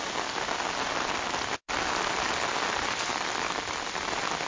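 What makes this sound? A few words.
rain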